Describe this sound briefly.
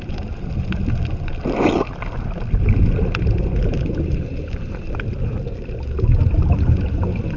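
Underwater sound from a camera in its waterproof housing: a steady, muffled rumble of water with gurgling and bubbling.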